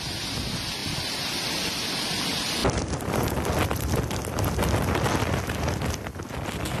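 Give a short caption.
Typhoon wind and rain noise, heavy wind on the microphone, in several clips that change abruptly.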